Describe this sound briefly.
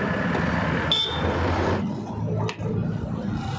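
Swaraj 855 tractor's three-cylinder 3307 cc diesel engine idling steadily.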